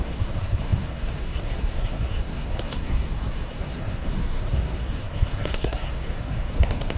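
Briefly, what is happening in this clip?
Computer mouse buttons clicking: scattered single clicks and quick double clicks in small clusters, over a low steady hum.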